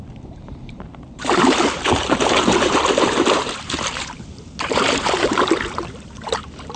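Water splashing and streaming off a landing net as it is lifted out of the water with a pike thrashing in it, in two loud bursts, one about a second in and a shorter one a little after the middle.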